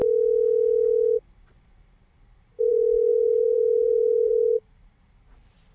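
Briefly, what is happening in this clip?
Phone call tones.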